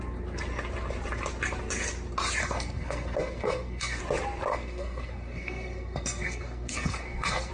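A metal fork clinking and scraping against a stainless steel mixing bowl as avocado is mashed and stirred into guacamole. Irregular sharp taps start about a second in, with the loudest ones in the middle and again near the end.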